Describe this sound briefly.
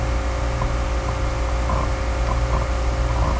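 Steady low electrical hum with several steady tones, picked up by a computer's own microphone, with a few faint ticks scattered through it.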